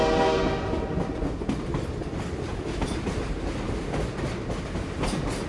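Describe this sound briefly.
A train running on the rails.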